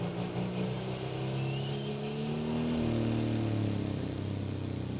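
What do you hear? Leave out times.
Light-limited pro stock pulling tractor's turbocharged diesel engine running hard under load, its pitch climbing slowly as it pulls.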